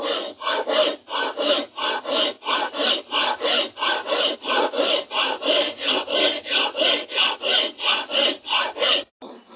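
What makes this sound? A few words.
file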